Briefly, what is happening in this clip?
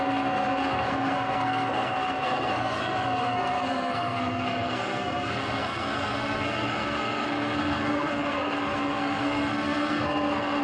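Sur-Ron electric dirt bike's motor and drivetrain whining steadily while it is ridden slowly, the pitch drifting gently up and down with speed, over tyre and wind noise.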